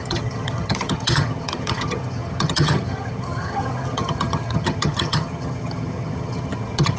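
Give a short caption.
Irregular light taps and clicks close to the microphone.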